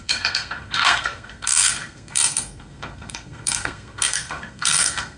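Ratchet socket wrench clicking as it tightens the nut on a concrete anchor bolt in a steel post base: about eight short bursts of rapid ratchet clicks, one per back-stroke, roughly two-thirds of a second apart, with a brief pause near the middle.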